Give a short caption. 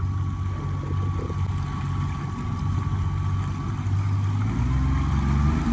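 Mercury four-stroke outboard motor running on a jon boat while towing a rider.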